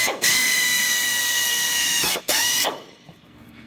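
Handheld power drill boring a hole through a plastic air box cover: a loud steady whine with a hiss, run in three goes (a short burst, a longer run of about two seconds, then a brief one), the pitch falling each time the trigger is let off.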